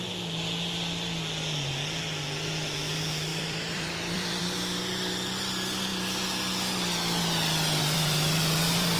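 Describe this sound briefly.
Turbocharged diesel engine of a limited pro stock pulling tractor running hard under load as it drags the sled.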